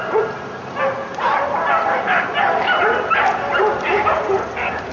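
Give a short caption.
A pack of rabbit hounds baying and yelping together, several voices overlapping without pause, the sound of the dogs running a rabbit's scent trail.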